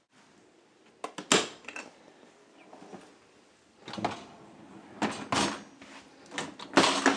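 Maytag dishwasher door opened and its wire dish rack rolled out on its track: a string of clattering rattles and knocks, the loudest near the end.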